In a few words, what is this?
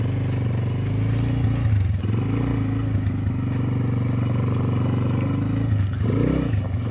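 ATV engine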